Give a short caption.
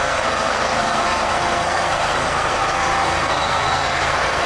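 Kubota M5111 tractor's diesel engine idling steadily, with a thin high whine coming and going over it.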